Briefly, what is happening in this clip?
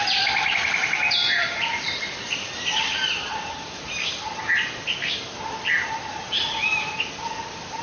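Several songbirds singing at once: overlapping chirps, trills and short whistled phrases, with a lower repeated phrase running through much of it.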